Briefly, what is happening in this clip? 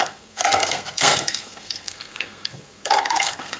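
Metal snips clacking and snapping as they grip and pry small metal parts out of a Bakelite housing: a series of sharp clicks and knocks in irregular groups.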